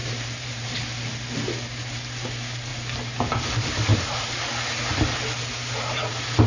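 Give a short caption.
Onion, garlic and chopped peppers sizzling in oil in a nonstick frying pan, with a steady hiss, while a wooden spatula stirs them, scraping and tapping against the pan in scattered short clicks.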